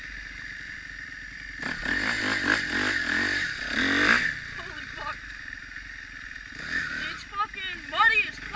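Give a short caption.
Kawasaki KX250F four-stroke single-cylinder dirt bike engine revving up and down through the throttle while being ridden.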